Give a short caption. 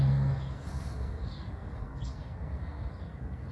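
Small birds chirping on and off.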